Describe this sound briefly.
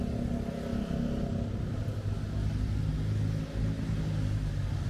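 Traffic on a rain-wet city road.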